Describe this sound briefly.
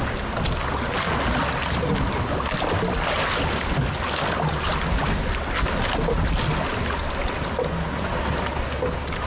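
Choppy sea water splashing and lapping against the hull of a small wooden outrigger boat, with wind rumbling on the microphone and a few scattered short splashes and knocks.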